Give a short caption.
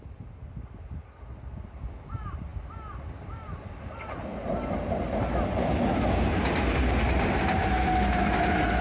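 Kintetsu electric train passing close by: wheels clattering on the rails under a falling motor whine.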